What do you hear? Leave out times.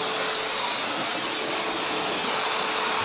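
Pet blow dryer running steadily.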